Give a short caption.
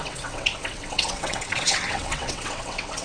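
Pieces of set besan (gram-flour) batter deep-frying in hot oil on a high flame: a steady sizzle with irregular crackles and spits throughout.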